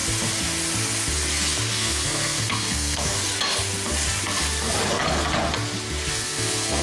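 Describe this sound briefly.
Cubes of beef sizzling as they fry in hot oil in a pan, stirred and turned with a wooden spoon that scrapes against the pan a few times.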